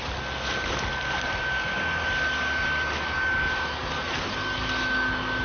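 Bee vacuum's motor running steadily with a high whine, drawing honey bees off the hive in the tree through its hose; a few light ticks come through over the motor.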